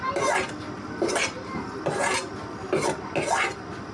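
Metal spatula scraping and clinking against a steel bowl and a metal karahi (wok) in about six short strokes, as cooked vegetables are scraped out of the bowl.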